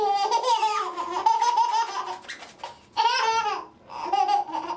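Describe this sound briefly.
A baby laughing and squealing in short high-pitched bursts, over and over with brief pauses between.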